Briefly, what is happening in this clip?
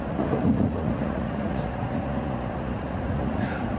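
Interior running noise of a Shinkansen bullet train heard from inside a passenger car.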